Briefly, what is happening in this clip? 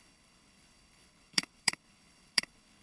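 Computer mouse button clicking: eight sharp clicks at uneven intervals, each a press followed at once by a softer release, over a faint steady hiss.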